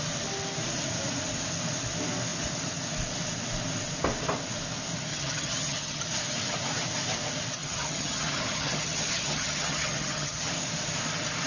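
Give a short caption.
Shredded potatoes sizzling steadily in a hot wok as they are stir-fried and turned with a metal spatula.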